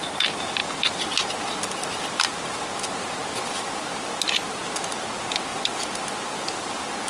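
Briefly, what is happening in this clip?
Hard plastic pieces of a Square-2 twisty puzzle's core clicking and tapping against each other as they are handled and fitted together.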